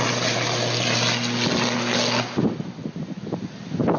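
A downed live power line arcing to the road as the breaker automatically recloses and re-energizes the fault: a loud electrical buzz and crackle over a steady low hum. It lasts about two and a half seconds and cuts off abruptly as the breaker trips again, leaving weaker irregular sounds.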